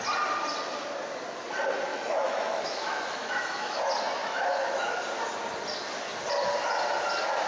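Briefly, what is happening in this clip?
A dog barking repeatedly, about ten short barks often coming in pairs, over a steady background hum of noise.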